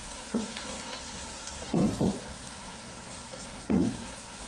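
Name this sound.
knocking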